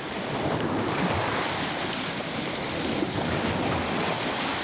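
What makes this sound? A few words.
wind and waves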